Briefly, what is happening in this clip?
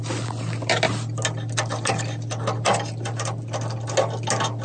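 Hand tools clicking and clinking against metal as work starts on the air-cooled VW engine's rusted bolts and nuts: scattered, irregular clicks and knocks.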